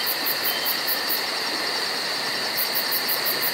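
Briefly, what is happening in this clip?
Crickets chirring: steady high trills with a fast, even pulsing above them.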